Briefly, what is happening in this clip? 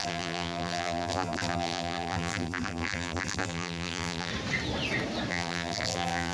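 Thin clear plastic cups being handled, giving a scatter of light crackling clicks, with birds, most likely poultry, calling in the background.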